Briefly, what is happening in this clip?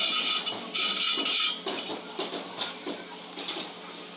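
A steel rule and a scribing tool clink and scrape against a steel truck rim held in a lathe, as a line is scratched onto the metal.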